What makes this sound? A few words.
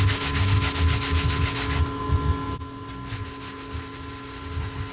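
rag wiping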